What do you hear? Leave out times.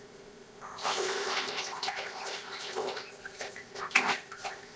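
Bathwater sloshing and splashing in a tub as a toddler scoops and pours with a small cup, in uneven bursts.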